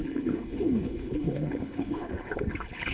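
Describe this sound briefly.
Underwater sound picked up by a submerged camera: a dull, muffled wash of water with bubbling gurgles and small clicks.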